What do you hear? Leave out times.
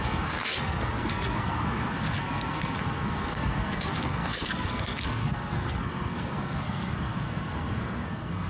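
Steady low outdoor background rumble with a few faint clicks.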